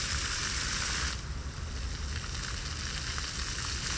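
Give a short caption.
Fountain water jets spraying and splashing down as a steady, dense hiss.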